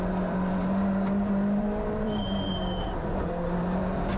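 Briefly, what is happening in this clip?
Fiat 2-litre twin-cam eight-valve four-cylinder engine of a Lada VFTS rally car driven hard, heard from inside the car. It revs up and drops back again and again as it goes through the gears. A short, high steady tone sounds several times.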